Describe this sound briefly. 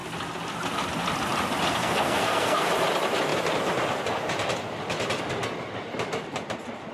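Passenger coaches of a steam-hauled train rolling past close by, with the clickety-clack of wheels over rail joints.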